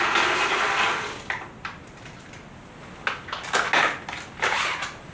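Chocolate chips rattling as they are tipped into a stainless steel mixer bowl for about a second and a half, then a few light clicks and knocks from handling the bowl and mixer.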